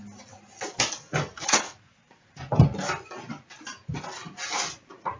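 Hands opening a shrink-wrapped Upper Deck hockey card box and pulling out its foil packs: plastic wrap, cardboard and packs rustling and crackling in irregular bursts.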